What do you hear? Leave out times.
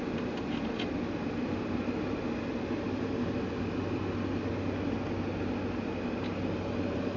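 A steady mechanical hum, like a fan or small motor running.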